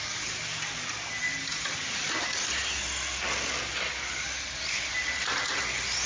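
Small radio-controlled cars racing around a track, with a steady high whine and tyre noise. There are several sharp clicks and knocks, and a rising whine near the end as a car speeds up.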